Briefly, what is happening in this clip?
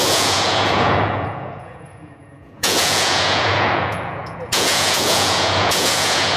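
Glock 17 9mm pistol fired slowly at an indoor range.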